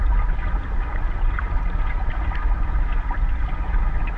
Vyzuonos, Lithuania, at the river and under the river
little waterfall at the river and the second part of recording is underwater recording of the same place